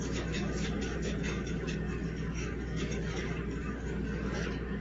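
A whisk stirring a dry flour mixture in a glass bowl: faint, irregular light ticks and scrapes against the glass, over a low steady hum.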